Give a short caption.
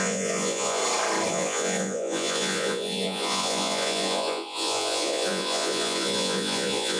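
Cordless Makita drill spinning a spot weld cutter into the steel floor pan to cut out a spot weld.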